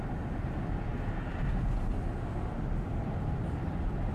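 Wind rushing over the microphone of a camera on a bicycle ridden fast in a group, a steady low rumble that swells briefly a little under two seconds in.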